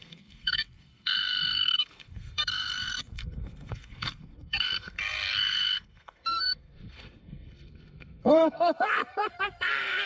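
Minelab Manticore metal detector sounding a buried target as the coil passes over the hole: several short, steady beeps, each starting and cutting off abruptly, signalling metal reading ID 84. Near the end a man gives a short laugh.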